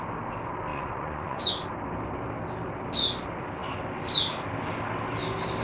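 White-eye (mata puteh) giving short, high chirps about every second and a half, breaking into a quicker run of chirps near the end, over a steady low hum.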